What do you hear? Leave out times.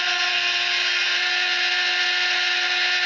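CNC milling machine's spindle running steadily while a small end mill cuts a hard drive platter: a high whine over the hiss of the cut.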